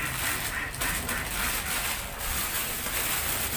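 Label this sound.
plastic bag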